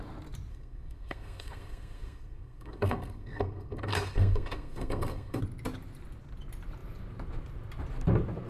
Hotel Kingdom, Kaoshiung City - In Hotel
In Hotel, In the hotel lobby
Binaural recordings
Yancheng District, Kaohsiung City, Taiwan, 13 May, ~20:00